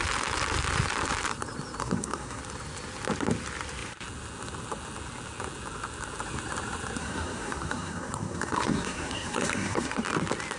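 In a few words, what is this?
rain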